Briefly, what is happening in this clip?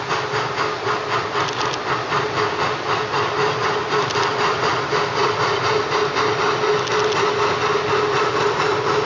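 Narrow-gauge steam locomotive working with a fast, even exhaust beat and hissing steam, growing steadily louder.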